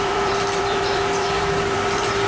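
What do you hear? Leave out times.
NJ Transit ALP-46 electric locomotive standing at the platform, giving off a steady electrical hum and whine of several level tones.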